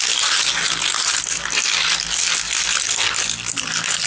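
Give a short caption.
Many small foil-lined plastic 'Shots' chocolate sachets being crinkled and torn open by hand, with a continuous busy crackle of wrappers.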